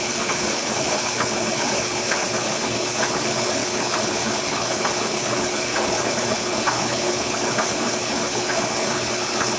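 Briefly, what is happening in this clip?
Oliver Model 600 drill grinder running an automatic infeed grinding cycle.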